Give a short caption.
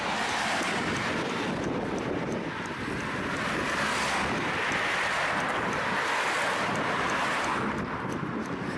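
Wind rushing over the microphone mixed with passing road traffic, a loud steady noise.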